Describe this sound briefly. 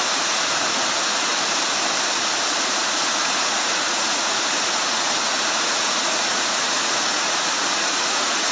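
River rapids: fast whitewater rushing over rocks, a steady, even noise of running water.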